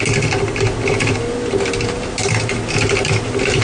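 Typing on a computer keyboard: short bursts of key clicks with brief pauses between them.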